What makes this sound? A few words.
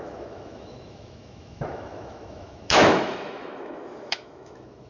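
rifle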